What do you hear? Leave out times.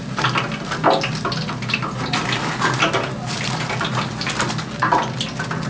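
Hot oil sizzling steadily in a deep fryer as battered tempura cooks.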